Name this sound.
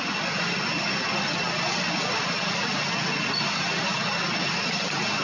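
ambient noise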